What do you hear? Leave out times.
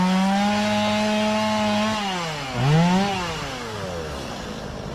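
Two-stroke chainsaw cutting the limbs of a fallen breadfruit tree.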